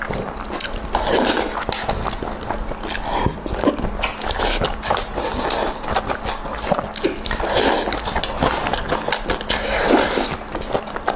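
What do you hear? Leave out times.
Close-miked eating.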